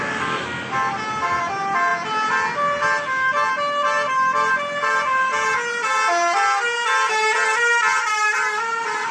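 Telolet horn on an Indonesian intercity bus: a set of tuned air horns playing a quick tune of short stepping notes. Near the end the tune gives way to the rush of the bus passing close.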